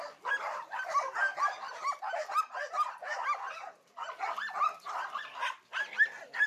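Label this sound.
dogs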